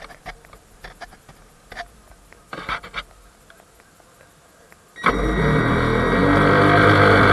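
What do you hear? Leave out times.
A few scattered clicks and knocks from the RC boat's onboard camera being handled.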